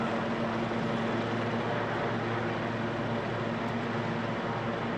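Helicopter running on the ground with its main rotor turning, a loud, steady engine-and-rotor drone with a constant low hum.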